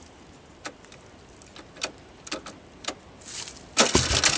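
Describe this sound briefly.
Hands working on a three-wheeler's parts: scattered small clicks and taps.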